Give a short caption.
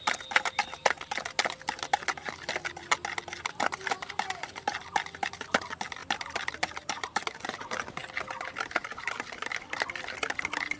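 Wire balloon whisk beating eggs and sugar in a plastic bowl for a sponge cake batter.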